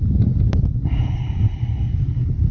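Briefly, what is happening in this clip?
Wind buffeting the camera microphone, a steady low rumble.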